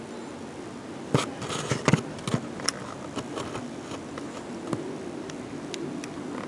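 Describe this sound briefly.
Three sharp clicks.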